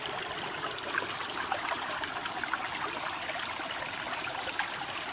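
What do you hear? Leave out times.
Shallow stream running and trickling over stones.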